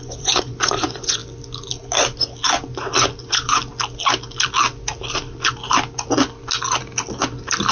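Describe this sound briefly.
A person chewing crunchy raw vegetables and fruit.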